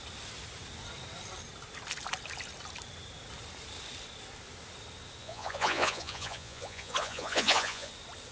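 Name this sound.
water splash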